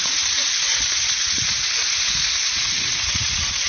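Fish frying on a flat pan, a steady hissing sizzle, with low irregular rumbles underneath.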